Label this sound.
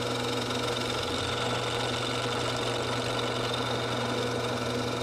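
drill press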